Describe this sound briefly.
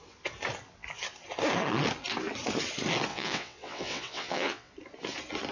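Zipper of a soft insulated fabric lunch box being pulled shut, with the fabric rustling and scraping in irregular bursts as the box is handled.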